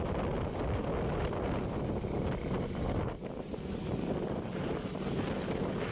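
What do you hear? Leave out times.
Wind rushing over the microphone on a moving motorcycle, a steady loud rumble with the motorcycle's engine and road noise beneath it.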